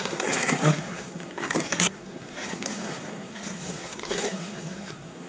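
Footsteps pushing through low brush and dead branches, with irregular crackling and crunching of twigs and foliage; the sharpest snaps come about one and a half seconds in.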